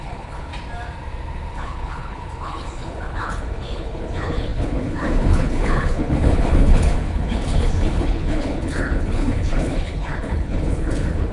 MRT station platforms, Wait for the first train, Sony PCM D50 + Soundman OKM II